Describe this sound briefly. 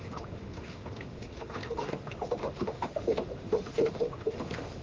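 Water splashing and trickling around the boat in many small, irregular splashes, with a faint steady hum.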